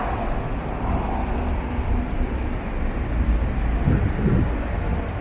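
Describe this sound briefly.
City street traffic: cars and vans driving past on the road beside the pavement, a steady low rumble of engines and tyres.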